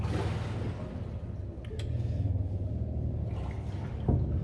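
A boat's motor humming steadily as it travels along a flooded, brick-lined tunnel, with water sloshing and echoing off the arched walls. A sharp knock comes about four seconds in.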